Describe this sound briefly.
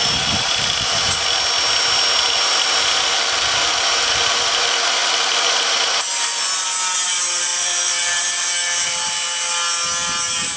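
Angle grinder with a cut-off wheel cutting through a corrugated metal roofing sheet: a loud, steady high whine over a harsh grinding hiss.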